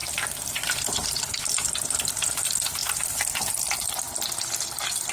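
Hot oil sizzling and crackling steadily in a saucepan as arancini (rice balls) deep-fry, a dense patter of tiny pops.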